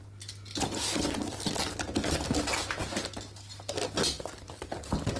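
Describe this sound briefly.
Packing tape on a cardboard box being slit with a small metal tool and pulled away.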